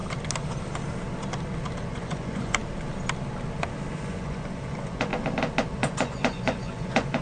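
Computer keys clicking as image frames are stepped through on screen: a few scattered single clicks, then a quick run of about a dozen clicks starting about four and a half seconds in.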